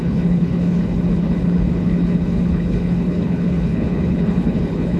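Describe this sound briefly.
Steady drone inside the cabin of a Boeing 737-700 on the ground, with a strong low hum and fainter higher tones running without change.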